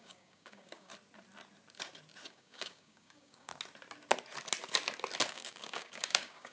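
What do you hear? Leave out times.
Plastic toy packaging and sellotape being crinkled and torn off by hand in quick, irregular bouts of rustling.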